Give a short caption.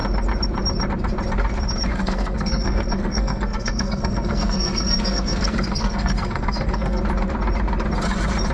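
Diesel engine of heavy earthmoving equipment running steadily, with a fast, even clatter over a low hum and a thin high whine.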